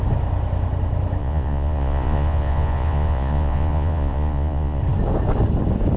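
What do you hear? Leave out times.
Heavy-duty tow truck's diesel engine running steadily, with several short hisses of air now and then.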